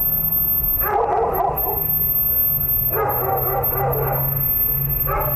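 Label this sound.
dog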